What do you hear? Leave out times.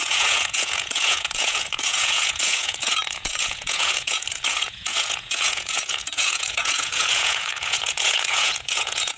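Blood clams in their shells being stirred with a metal ladle in a frying pan.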